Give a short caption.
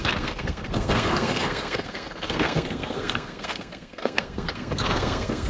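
Skis hissing and scraping over snow during a downhill run, mixed with wind buffeting the microphone, swelling and fading unevenly with a heavy low rumble.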